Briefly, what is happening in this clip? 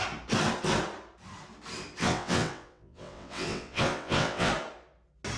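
Cordless drill driving long screws through a vanity cabinet's top rail into wall studs.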